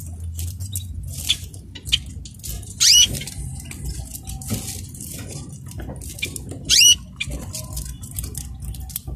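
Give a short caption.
Caged canaries pecking and husking seed in a plastic feeder dish: a rapid, irregular patter of small clicks.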